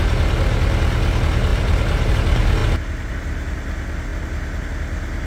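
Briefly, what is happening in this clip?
Engines of parked emergency vehicles idling, a steady low hum that changes abruptly in level several times.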